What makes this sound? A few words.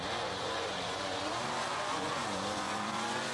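car engine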